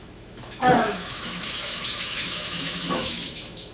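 Kitchen faucet running in a steady stream, turned on about a second in and off just before the end.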